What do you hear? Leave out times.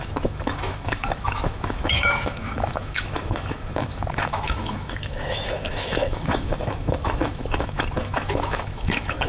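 Close-miked eating of baso aci tapioca meatballs and basreng in spicy broth: chewing and biting with wet mouth sounds and irregular sharp crunches and clicks.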